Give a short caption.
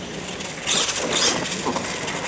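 R/C monster truck driving hard on a dirt track: its motor whine rises and falls with the throttle, with tires scrabbling on the dirt and knocks as it hits the wooden ramps.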